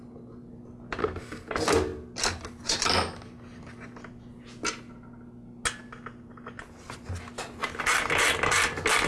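Plastic recoil starter housing knocking and clicking as it is fitted onto a lawn mower engine, then a hand ratchet clicking rapidly for about two seconds near the end as the housing's mounting bolts are tightened.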